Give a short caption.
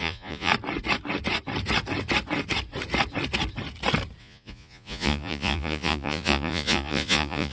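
A bushcraft knife blade scraping shavings off a dry wooden stick in fast, even strokes.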